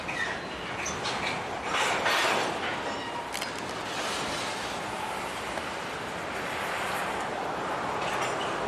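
A freight train rolling past: the steady noise of its steel wheels on the rails, swelling louder about one and a half seconds in.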